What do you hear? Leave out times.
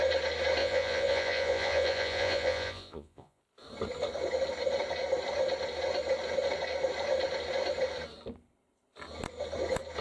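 Bosch idos toy washing machine running its wash cycle.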